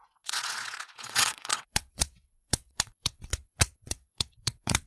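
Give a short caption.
LEGO Technic pins snapping into plastic liftarms.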